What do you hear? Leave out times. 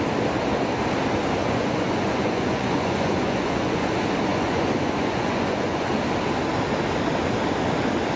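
Waterfall running high with spring snowmelt: a steady, loud rush of falling and churning water.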